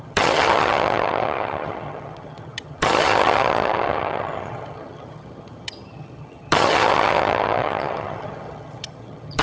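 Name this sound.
pistol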